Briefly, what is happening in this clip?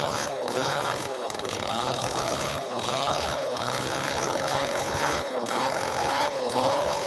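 Stihl 070 two-stroke chainsaw at full throttle ripping along a dead bayur log, its engine screaming with the pitch dipping and recovering over and over as the chain bogs in the tough, stringy wood and struggles to bite.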